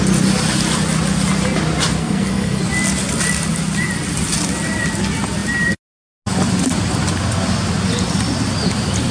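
Steady low hum of outdoor background noise. It drops out completely for a moment about five and a half seconds in, and a single sharp click follows just after.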